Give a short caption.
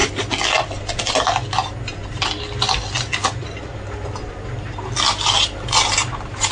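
Kitchen knife slicing through a crisp green pepper on a cutting board: faint crunching cuts that come in several short runs of quick strokes.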